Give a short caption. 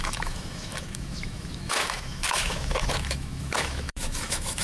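A cleaver cutting through stingray skin and flesh against a wooden chopping block, with a steady scraping noise. Sharp knocks come now and then as the blade hits the wood.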